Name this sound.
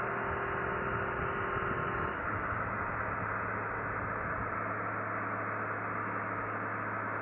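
excavator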